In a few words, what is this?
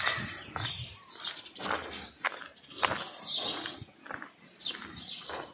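footsteps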